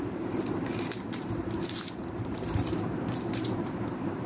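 Crinkling and crackling of the clear plastic film wrapped around a new wireless keyboard as it is handled, over a steady low background hum.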